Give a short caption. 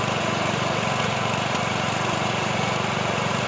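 Craftsman LT1000 riding lawn tractor's engine running steadily.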